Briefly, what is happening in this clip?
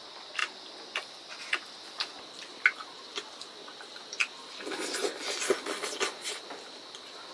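Eating sounds of rice with greens in broth: a scatter of small wet clicks and squelches from chewing and handling the food, with two longer rustling stretches.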